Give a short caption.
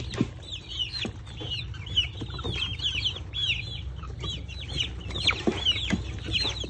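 A brooder full of young Cochin and Appenzeller Spitzhauben chickens peeping and chirping: many short, high, falling calls overlapping continuously.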